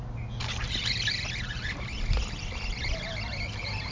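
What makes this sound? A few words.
fishing reel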